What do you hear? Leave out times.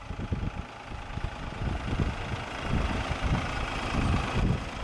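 A 2005 Case IH JX1075C tractor's 2.9-litre three-cylinder diesel engine running at low speed as the tractor drives slowly.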